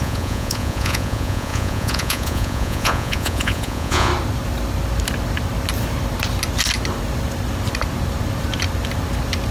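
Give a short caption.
Scattered sharp clicks and light clatter of the plastic parts and joints of a Transformers Studio Series Sideswipe action figure being handled and transformed, a dozen or so at irregular intervals over faint room tone.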